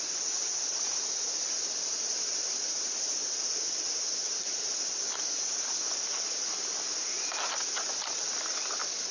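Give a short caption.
Steady, high-pitched chorus of summer insects.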